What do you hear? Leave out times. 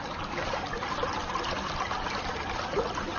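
Shallow rocky stream flowing steadily, with water trickling and splashing over a small cascade between stones.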